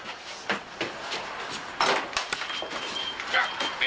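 A man hurrying from a table to a door: chair and footstep scuffs and scattered knocks, with a louder clatter about halfway through and brief grunts.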